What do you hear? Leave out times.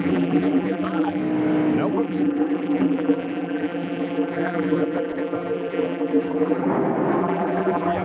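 NASCAR Winston Cup stock cars' V8 engines running at full racing speed.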